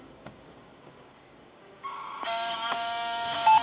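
IBM ThinkPad A30 laptop's internal beeper sounding error beeps on power-up: a short higher tone about two seconds in, then a long steady beep with a brief higher blip near the end. The beeps are the sign that the machine still rejects the RAM fitted to it, or that the laptop is dead.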